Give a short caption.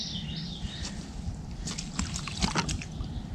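Water sloshing and dripping as hands rummage in a keepnet standing in the river to lift out fish.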